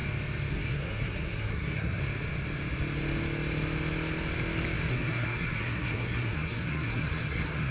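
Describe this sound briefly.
Ducati Hypermotard's L-twin engine running on the move, with wind noise on the rider's chest microphone.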